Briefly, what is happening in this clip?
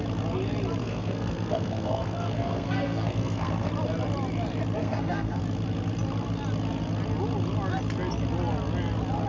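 Mud-bog truck engine running at a steady speed under crowd chatter.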